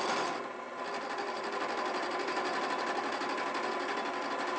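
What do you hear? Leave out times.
Drill press running with an end mill in the chuck, milling steel tubing.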